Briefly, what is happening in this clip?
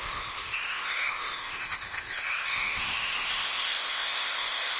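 Corded 650 W iBELL TD13-100 impact drill running free with nothing in its keyless chuck, the motor whining. The pitch rises and falls as the trigger is worked.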